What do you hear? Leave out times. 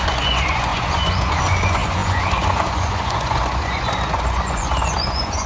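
Birds chirping and singing at dusk over a steady low rumble.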